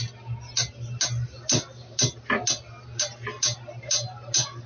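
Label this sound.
ticking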